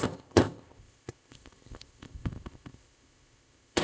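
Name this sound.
handgun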